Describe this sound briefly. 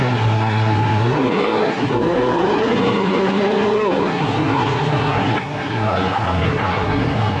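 Street-racing cars revving hard and accelerating away, the engine pitch climbing and falling several times.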